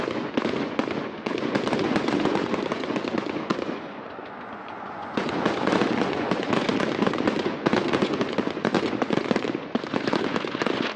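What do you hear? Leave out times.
Fireworks display.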